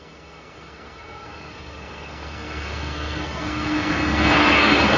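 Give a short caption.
A DB Talent diesel multiple unit approaches a level crossing.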